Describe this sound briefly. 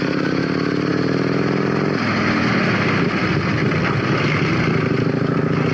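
Vintage motorcycle engine running and being revved, its pitch rising and falling several times.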